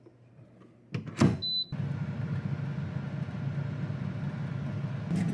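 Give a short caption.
Kitchen tap water running into a sink, steady, with a low hum underneath.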